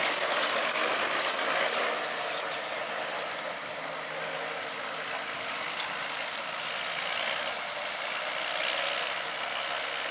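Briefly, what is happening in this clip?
John Deere 6830/6930 tractor's six-cylinder diesel running steadily while it drives with a mounted twin-disc fertiliser spreader working.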